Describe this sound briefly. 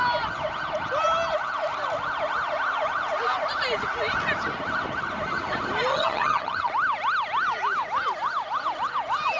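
Fire engine's siren sounding as the truck drives past.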